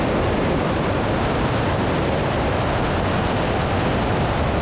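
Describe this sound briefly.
Modified Yamaha FX Cruiser SVHO jet ski's supercharged engine held at wide open throttle, about 9400 rpm on roughly 21.5 psi of boost, pulling hard as the craft gathers speed. The engine blends with wind rushing past into one loud, steady roar.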